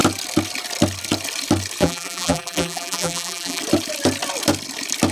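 Water pouring from an outdoor tap into a wok and over steel dishes as they are rinsed. A regular series of dull knocks, about three a second, runs through it.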